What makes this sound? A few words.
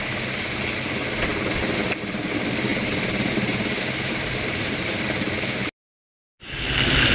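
helicopter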